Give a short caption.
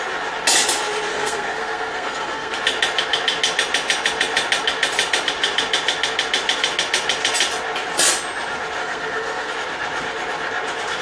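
Small electric kettle popcorn machines running with a steady hum while their pots heat.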